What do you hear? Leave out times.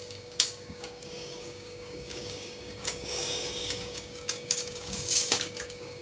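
Clicks and clacks of a lightweight aluminium tripod being unfolded: the quick lever leg locks snapping open and the leg sections sliding out and spreading.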